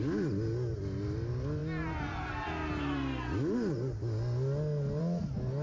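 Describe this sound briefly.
Sport motorcycle engine revving, its pitch swinging up and down as the throttle is rolled on and off.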